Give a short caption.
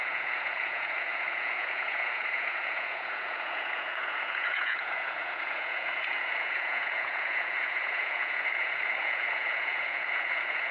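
Steady splashing hiss of a pond fountain aerator spraying water, growing a little louder late on.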